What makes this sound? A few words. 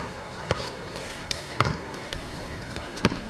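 basketball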